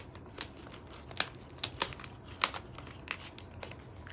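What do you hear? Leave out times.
Plastic seasoning packet crinkling as it is handled and its contents are sprinkled over a bowl of rice, with small clicks from the tableware. It comes in two busy stretches of sharp crackles, with a quieter spell between them.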